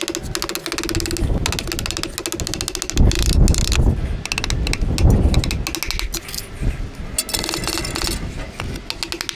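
Quick runs of light taps as a hammer drives roofing nails through a lead-sheet roof into a log, several runs of rapid strokes with short pauses between them.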